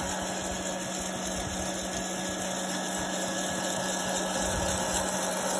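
Nostalgia hot-air popcorn popper running with coffee beans in its chamber: a steady rush of blown air over a constant low motor hum, early in the roast.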